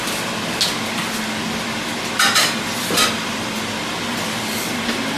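A few light knocks and clicks from handling a sneaker and its cardboard shoebox on a wooden table, two of them close together in the middle, over a steady low background hum.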